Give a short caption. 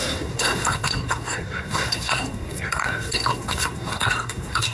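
Metal pushrods of a small four-stroke water-pump engine clinking and tapping against the engine block as they are worked loose and pulled out by hand. The clinks are light and irregular, and several ring briefly.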